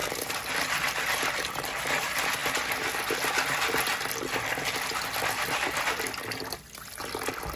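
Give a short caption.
Tap water pouring into a plastic bowl of dry pinto beans while a hand swishes and rubs them to rinse off the dirt.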